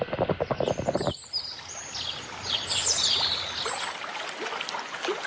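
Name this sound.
boiling soup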